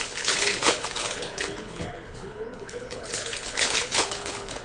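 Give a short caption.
Plastic trading-card pack wrappers crinkling in several bursts as packs are torn open and handled.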